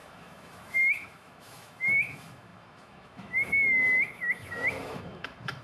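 Indian ringneck parakeet whistling: two short upward-flicking whistles about a second apart, then a longer held whistle that ends in a few quick dipping notes. A few sharp clicks follow near the end.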